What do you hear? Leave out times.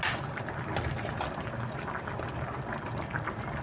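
Coconut-milk stew bubbling at a simmer in a stainless steel pot.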